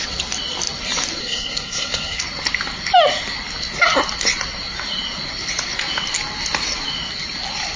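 Baby monkey giving two short, high squeaks that fall steeply in pitch, about a second apart near the middle, with faint clicks in between.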